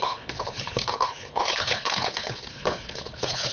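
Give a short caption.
Plastic sport-stacking cups clattering as they are stacked up and brought down at speed, in fast runs of light clicks.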